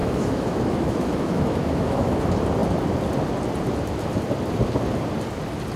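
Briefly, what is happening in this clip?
Heavy rain pouring, with a deep continuous rumble under it.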